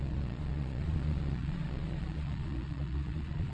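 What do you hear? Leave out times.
A car driving on a wet road, with steady tyre and engine rumble.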